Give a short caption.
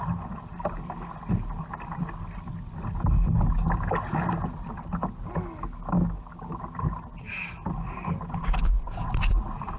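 On-board sounds of a fishing kayak at sea: water and wind noise with scattered knocks from the rod, reel and hull.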